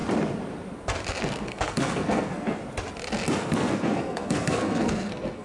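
Aerial fireworks shells bursting in a rapid, overlapping string of bangs, many sharp reports close together, with no let-up.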